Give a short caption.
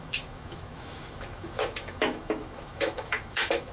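Hand tools clicking and tapping against a lawn mower engine's metal cover as bolts are worked loose by hand. A few scattered light clicks early on.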